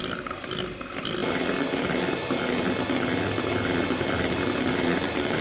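Handheld electric mixer whisking egg whites into meringue in a glass bowl, being beaten to medium peaks. The beaters run steadily and grow louder about one and a half seconds in.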